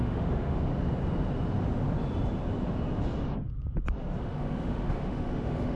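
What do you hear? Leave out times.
Steady city traffic noise, a constant rumble of cars and other vehicles on a busy road.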